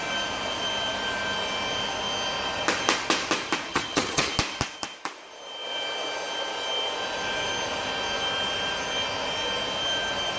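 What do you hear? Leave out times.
Handheld electric rotary polishers running steadily with a motor whine as their pads work over windshield glass.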